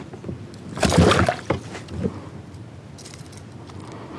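Water sloshing and splashing at a kayak's side as a largemouth bass is lifted out of a landing net: one loud splash about a second in, then a few light knocks.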